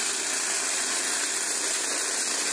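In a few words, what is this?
brush cutter engine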